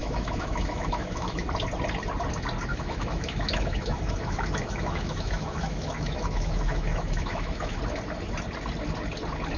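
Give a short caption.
Steady trickling and bubbling of aquarium water, with small ticks of bursting bubbles and a low hum underneath.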